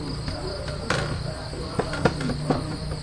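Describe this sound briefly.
Crickets chirping steadily in the background, with low murmured voices and a few light knocks from handling dough tools.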